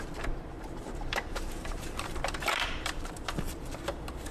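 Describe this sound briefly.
Handling noise from a camshaft position sensor's wire being fished through a BMW M54 engine bay by a gloved hand: scattered clicks, taps and rustles of the cable and plastic parts.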